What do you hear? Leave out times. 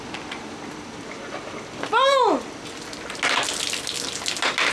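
Orange Fanta foaming with Mentos spurts and splashes out of a shaken plastic soda bottle onto a table.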